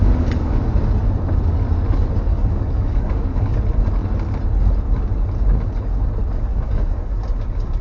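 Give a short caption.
1952 Ford F1 pickup's engine and road noise while towing a loaded trailer: it runs steadily, eases off and quietens as the truck slows.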